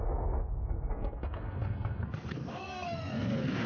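Supercharged engine of a mud drag racing rail backfiring: a series of sharp cracks and pops over a heavy rumble during the first two and a half seconds. Near the end the engine note falls in pitch.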